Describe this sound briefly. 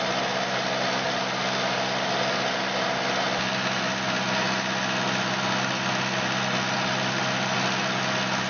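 Gas-powered four-cylinder engine of a Target Pro 35 II walk-behind concrete saw running steadily at one constant speed.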